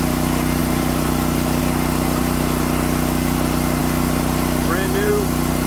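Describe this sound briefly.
Westinghouse WGen9500DF dual-fuel portable generator, a single-cylinder gasoline engine, running steadily with an even drone while carrying a heavy electrical load: a 4-ton central AC plus most of a house's circuits.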